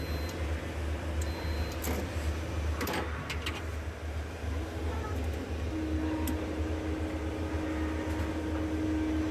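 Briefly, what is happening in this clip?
Steady low hum, typical of an energized power transformer, with a few sharp clicks or knocks.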